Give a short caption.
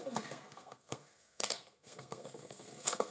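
A taped gift package being torn open by hand: paper and packaging crinkling and ripping in short, irregular rips and rustles.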